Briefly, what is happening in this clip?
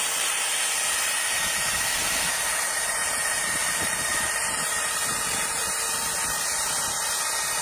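Hand-held plastic extrusion welder running steadily while it extrudes a weld bead onto an HDPE liner seam: an even hiss with a steady motor whine.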